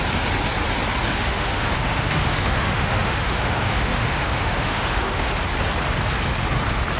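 Steady splashing and rushing of water from many small fountain jets shooting up and falling back onto the paving.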